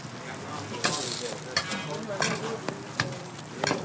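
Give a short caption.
A metal turner scraping and clacking on a flat steel griddle as hotteok are flipped and the hand presses are moved, in irregular sharp clacks and a few longer scrapes. The pancakes sizzle underneath on the oil-free griddle.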